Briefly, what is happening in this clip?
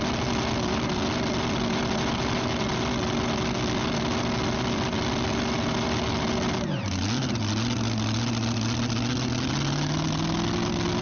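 Supercharged engine of a mini rod pulling tractor idling.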